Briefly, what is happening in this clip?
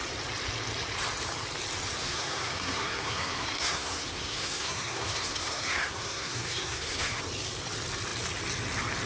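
Potatoes and peppers frying in oil in a pot over a gas canister stove: a steady hiss, with a few short knocks or scrapes scattered through it.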